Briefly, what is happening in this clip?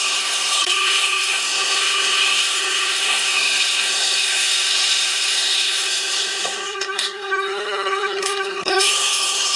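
Table saw on a combination woodworking machine ripping a thick timber block lengthwise: a steady whine from the motor and spinning blade under the rasping of the cut.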